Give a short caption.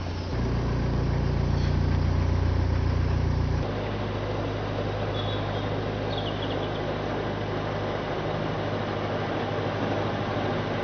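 Narrowboat's inboard diesel engine running steadily at cruising speed.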